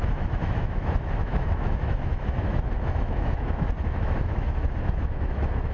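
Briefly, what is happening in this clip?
Audi TT-S's turbocharged four-cylinder engine and exhaust, driving at speed, with a steady low rumble under wind and tyre noise on an outside-mounted camera.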